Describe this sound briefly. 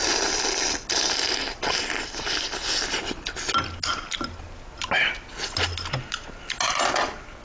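Close-up eating of seafood ramen.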